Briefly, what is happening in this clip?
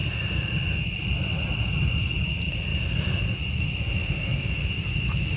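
Crickets trilling in one steady, unbroken high-pitched chorus, over a low steady rumble.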